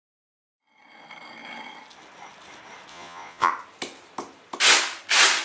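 Stone pestle pounding in a stone mortar (khalbatta): a few sharp knocks about a third of a second apart, then two longer, louder rough strokes near the end.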